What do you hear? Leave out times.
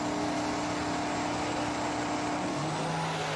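Diesel pickup engines in three short clips.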